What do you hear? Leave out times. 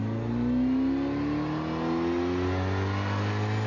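Supercharged LT2 V8 of a C8 Corvette accelerating under load on a chassis dyno, its pitch climbing steadily.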